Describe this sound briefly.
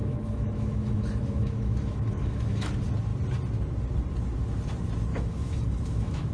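Electric express train running, a steady rumble heard from inside the carriage.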